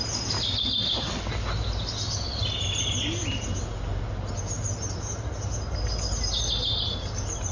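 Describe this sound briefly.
Outdoor ambience of many birds chirping and trilling, over a steady low rumble.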